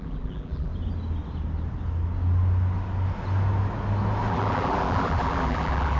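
A car driving past on the street, its low engine hum and tyre noise swelling over the last couple of seconds. Small birds chirp faintly near the start.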